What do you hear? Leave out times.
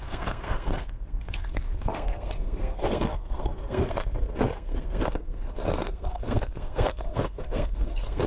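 Ice being crunched and chewed up close through a clip-on microphone.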